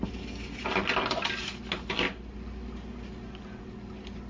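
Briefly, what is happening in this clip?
A plate and other dishes being handled, clattering: a single click.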